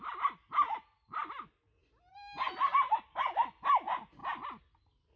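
Dog barking in two rapid runs of short, sharp barks, with a pause of about a second between them, squaring off against goats.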